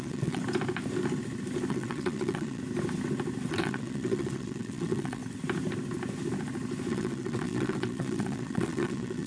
This is the sound of Elizabeth Johnston - AKA Shetland Handspun - spinning Shetland wool on an old Shetland wheel. Elizabeth Johnston produces outstanding handspun wool which she dyes with natural dyes such as madder and indigo. Elizabeth gets the best fleeces that she can through the Shetland Woolbrokers; once she has a few really nice fleeces, she hand spins and then dyes them. This is because it causes less damage to the wool fibres if they are spun before being dyed, rather than the other way around. As well as being an amazing spinner and dyer, Elizabeth is a talented knitter. I loved the afternoon that I spent with her, listening to her spinning wheels, talking about the rhythm and whirr of wheels, and looking through all the gorgeous hanks of handspun she had in her studio. In this recording, she is spinning wool and I am moving my microphones around the different parts of the wheel.
Shetland Islands, UK